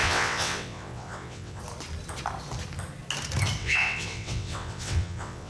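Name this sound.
table tennis ball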